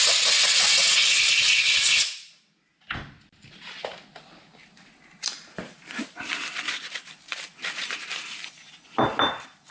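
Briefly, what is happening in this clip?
Compressed-air blow gun on a coiled air hose blowing out oil pump parts.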